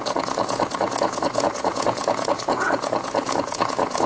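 Wooden stick stirring fibreglass resin and hardener in a plastic cup, scraping and knocking against the cup's sides in a fast, even rhythm of about seven strokes a second.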